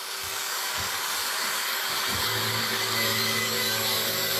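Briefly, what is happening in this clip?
Makita grinder with a wood-cutting disc running and cutting into wood, routing out recesses for bar brackets.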